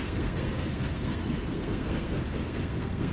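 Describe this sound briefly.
Loaded coal hopper cars of a freight train rolling past: a steady rumble of steel wheels on rail, with thin high wheel squeals coming and going.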